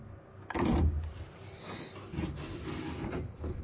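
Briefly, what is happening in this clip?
Electric window regulator motor in a Saab 9-3 rear door, running several times with its whine rising and falling, between many sharp clicks and knocks from the regulator and cable. The mechanic suspects a stray piece of broken glass in the mechanism is causing the knocking.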